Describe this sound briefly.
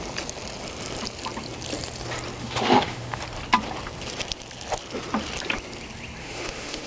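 Water pouring from a watering can's rose onto grass and soil, a steady spattering trickle with a few sharper taps.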